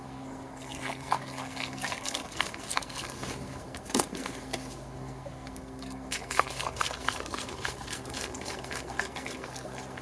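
Lamp oil pouring from a plastic gallon jug through a funnel into a glass oil-lamp font: a faint, uneven trickle that starts about half a second in.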